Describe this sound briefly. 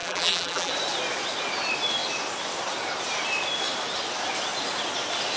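Steady hiss of rain.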